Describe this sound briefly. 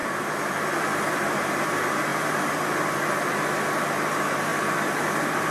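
MAHO MH 700 C CNC milling machine running under program control, its motors giving a steady hum with a faint steady whine.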